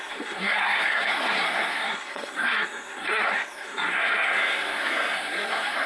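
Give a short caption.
Volkswagen Golf Mk2 rally car's engine, heard from inside the cabin, running hard at high revs.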